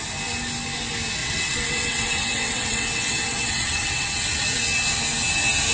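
Batik Air twin-engine jet airliner passing close on its take-off roll: steady high turbofan whine over rushing jet noise, growing louder.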